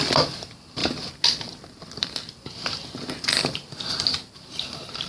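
Handling noise of small plastic craft-kit parts: rustling with scattered light clicks as a piece is pushed and fitted onto another.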